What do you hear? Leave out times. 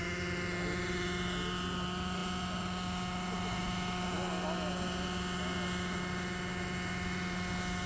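Radio-controlled model helicopter in a low hover, its small glow-fuel engine and rotor running with a steady, unchanging pitch.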